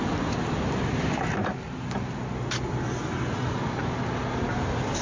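Vauxhall Astra hatchback tailgate being unlatched and lifted: sharp clicks and a short rising sound about one and a half seconds in. A steady low engine hum runs underneath throughout.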